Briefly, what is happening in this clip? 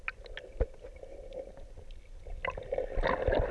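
Muffled underwater sound from a submerged camera: water gurgling and sloshing, broken by irregular sharp clicks and knocks.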